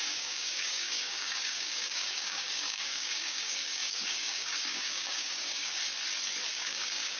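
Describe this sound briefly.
Waterfall: a steady, unbroken rush of falling water, mostly a bright hiss with little deep rumble.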